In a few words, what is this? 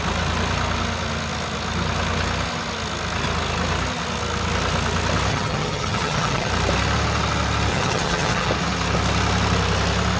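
tractor engine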